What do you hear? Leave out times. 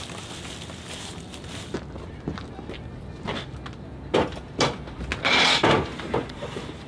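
Scattered knocks from timber being handled.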